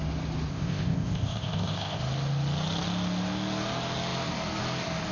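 Engine of a lifted Chevy Suburban 4x4 on 44-inch Boggers mud tyres, revving up about a second in and holding at higher revs.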